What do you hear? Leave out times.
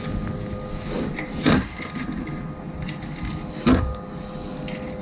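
Small hard plastic parts clicking and knocking against an aluminium mast track as a 3D-printed mast gate piece is fitted by hand.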